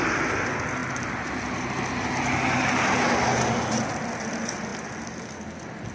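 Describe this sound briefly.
Cars passing by on a street.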